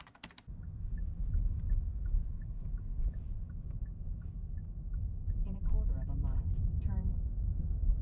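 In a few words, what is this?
car interior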